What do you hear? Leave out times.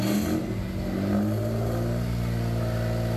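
Ayla 1.0's three-cylinder engine revving through a full-system aftermarket racing exhaust (racing downpipe, resonator and muffler) with a sharp exhaust note.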